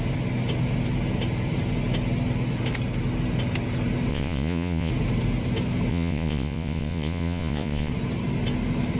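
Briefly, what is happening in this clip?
Vehicle engine idling, a steady low hum.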